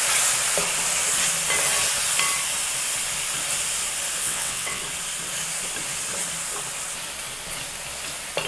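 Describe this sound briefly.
Ground coconut masala paste sizzling in hot coconut oil in a pan as it is stirred and sautéed, with a few clicks of the spoon against the pan. The sizzle slowly dies down.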